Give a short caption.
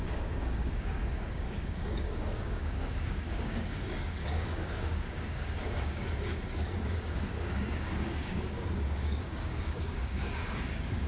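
Covered hopper cars of a Kansas City Southern grain train rolling slowly past on the grade: a steady low rumble of wheels on rail.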